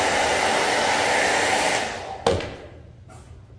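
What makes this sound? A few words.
hair dryer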